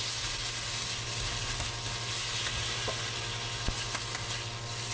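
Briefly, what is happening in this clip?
Stir-frying in a carbon-steel wok: food sizzling in hot oil while a metal spatula scrapes and clinks against the wok, over a steady low hum.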